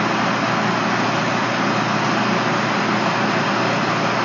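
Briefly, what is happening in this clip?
Steady background noise, an even hiss with a constant low hum.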